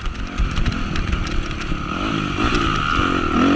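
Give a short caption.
2003 Yamaha YZ250F's four-stroke single-cylinder engine being ridden hard, revving up and dropping back over and over as the rider works the throttle. Scattered short knocks are heard along the way.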